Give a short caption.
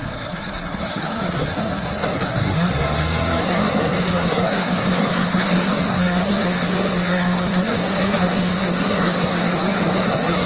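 Kubota DC-70 combine harvester's diesel engine running under load while harvesting rice.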